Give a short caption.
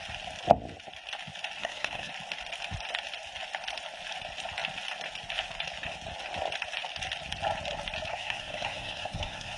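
Underwater reef ambience picked up through a camera's waterproof housing: a steady crackling hiss of fine clicks.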